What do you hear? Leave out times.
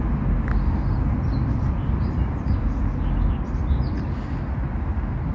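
Outdoor ambience.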